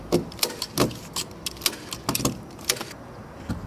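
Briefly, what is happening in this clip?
Irregular sharp clicks and taps from roofing work: a fireproofing membrane being handled and fixed over timber battens.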